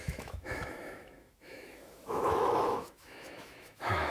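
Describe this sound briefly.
A man breathing hard through the mouth, catching his breath after a heavy set.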